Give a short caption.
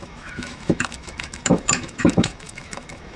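Metal fork mashing banana in a ceramic bowl, the tines clinking and tapping against the bowl at irregular intervals.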